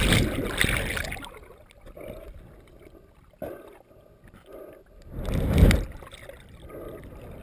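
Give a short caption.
Lake water sloshing and splashing around a hand-held waterproof camera as it goes under and breaks the surface.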